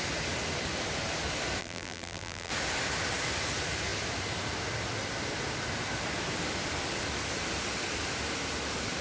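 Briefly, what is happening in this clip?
Steady rush of a waterfall pouring over rock ledges.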